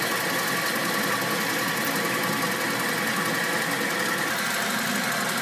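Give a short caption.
Four-cylinder steam engine running steadily, driving a generator and water pumps: an even mechanical running sound made of several steady tones.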